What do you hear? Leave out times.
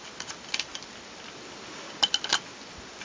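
Thin gold foil chocolate-coin wrapper crinkling and tearing between the fingers as small pieces are ripped out of its edge.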